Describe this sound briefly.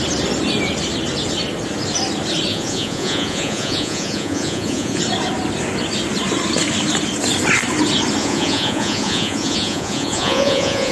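Small birds chirping in the background, many short high calls throughout.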